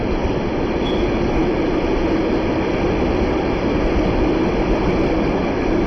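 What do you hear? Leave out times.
Container freight train rolling past on the rails.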